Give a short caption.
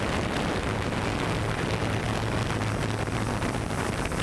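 DJI Phantom quadcopter's motors and propellers humming steadily as heard by its onboard camera, with wind buffeting the microphone.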